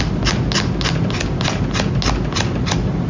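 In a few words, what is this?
nail file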